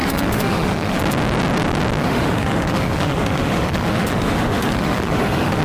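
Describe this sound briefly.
Motorcycle on the move, heard from a camera on the bike: loud, steady wind buffeting on the microphone mixed with engine and road noise.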